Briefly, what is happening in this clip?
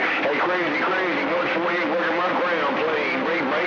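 CB radio receiving a crowded AM channel during skip: a steady wash of band static, several steady heterodyne whistles where carriers overlap, and garbled distant voices. Later on, a whistle glides down in pitch.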